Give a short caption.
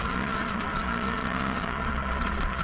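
Rally car engine heard from inside the cabin while driven hard on a stage. The revs climb and drop repeatedly through gear changes and lifts for corners, over constant road and tyre noise.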